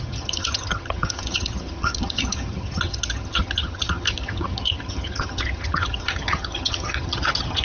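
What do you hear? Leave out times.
Small dog chewing and gnawing on a piece of raw chicken held out by hand: faint, irregular wet clicks and crunches of teeth on meat and bone, continuing throughout.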